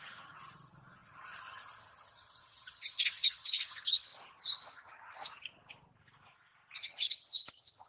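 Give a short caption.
Baby macaque screaming in shrill, high-pitched squeals, in three long bouts with short breaks between them.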